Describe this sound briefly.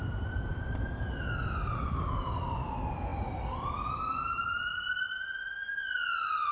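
Ambulance siren wailing.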